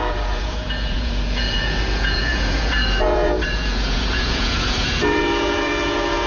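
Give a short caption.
Lead locomotive's air horn at a grade crossing.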